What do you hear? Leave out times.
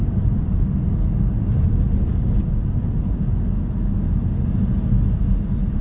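A car driving along a road, heard as a steady low rumble of road and engine noise with no sudden changes.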